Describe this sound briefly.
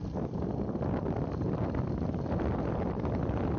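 A motorbike being ridden uphill, its engine running under steady wind and road noise. Short bursts of rapid beeping sound several times.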